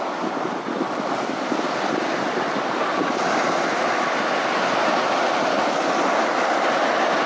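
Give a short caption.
Ocean surf washing in steadily, with wind on the microphone.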